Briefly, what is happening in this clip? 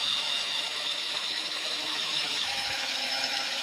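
Handheld electric tile cutter running at speed, its blade grinding through a terracotta roof tile with a steady high-pitched whine.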